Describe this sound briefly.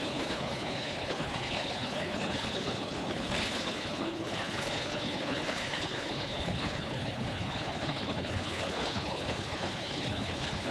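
Norfolk Southern double-stack intermodal freight train's well cars rolling past at speed: a steady loud rumble of steel wheels on rail with clicks at the rail joints, and a thin, steady, high squeal above it.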